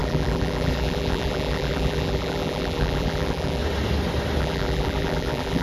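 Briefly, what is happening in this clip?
Heavy diesel harvest machinery running steadily in a wheat field: a constant engine drone with a steady low hum under even mechanical noise, unchanging throughout.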